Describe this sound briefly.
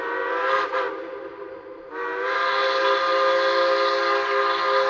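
Several steam locomotive whistles blowing together, a chord of several tones, in long blasts.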